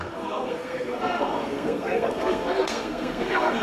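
Football crowd: many spectators' voices chattering and calling at once, a steady blend with no single speaker standing out.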